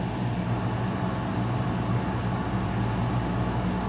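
A steady low machine hum with an even hiss, unchanging throughout.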